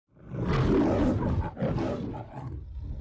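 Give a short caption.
The MGM studio logo's lion roar.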